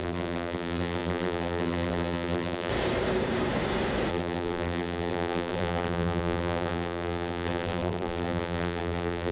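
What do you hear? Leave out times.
Airbus A330-300 airliner's jet engines running at taxi power as it rolls past.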